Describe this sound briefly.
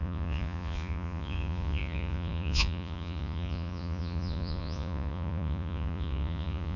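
Spinning reel being cranked, a steady low whir.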